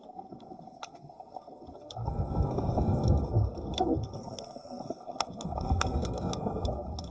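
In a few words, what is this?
exhaled bubbles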